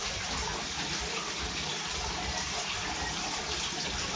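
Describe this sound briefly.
Steady rushing noise like running water, even and unbroken throughout.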